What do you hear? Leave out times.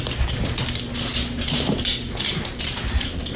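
A pug's claws clicking and tapping irregularly on a hardwood floor as it walks, over a steady low hum.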